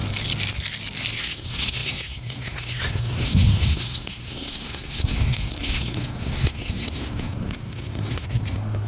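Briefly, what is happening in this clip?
Close, continuous crinkling and crackling rustle, with a few dull low thumps.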